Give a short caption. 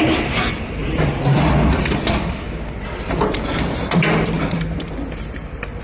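A few separate knocks and light metallic clatter from work on a stainless-steel packing machine frame.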